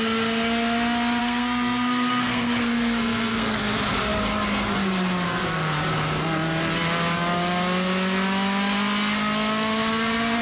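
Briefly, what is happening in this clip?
Front-wheel-drive mini stock race car's engine heard from inside the caged cockpit.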